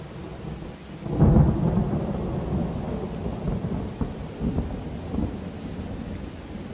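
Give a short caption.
A low rumbling noise over a steady hiss.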